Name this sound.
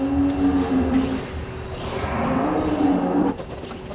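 cow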